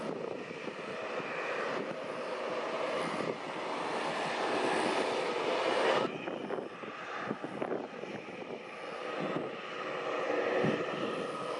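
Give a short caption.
Airbus A320neo's Pratt & Whitney PW1100G geared turbofan engines running as the airliner rolls along the runway: a steady jet whine with several held tones over the engine noise.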